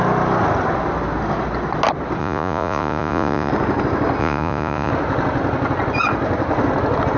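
Motorcycle engine running at low speed, with a steady pulsing putter. A single sharp knock comes about two seconds in.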